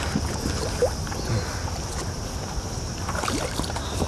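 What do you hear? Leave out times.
A small grass carp splashing at the water's surface as it is played on the rod and brought to the landing net.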